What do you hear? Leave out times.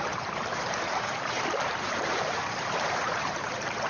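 Soft ocean waves washing onto a beach.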